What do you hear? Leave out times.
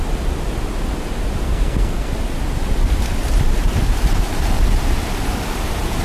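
Wind buffeting the microphone with a heavy, uneven rumble, over the steady wash of breaking ocean surf.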